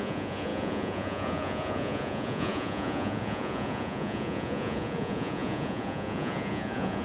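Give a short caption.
Empty Norfolk Southern coal hopper cars rolling past at close range: a loud, steady rumble and clatter of steel wheels on the rails.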